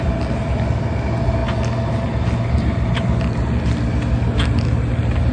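Steady low rumble of an idling engine with a faint steady whine above it, and a few scattered light clicks.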